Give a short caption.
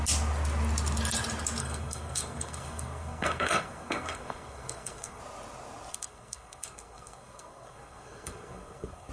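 Plastic K'nex rods and connectors clicking and snapping together as they are fitted by hand: scattered faint clicks.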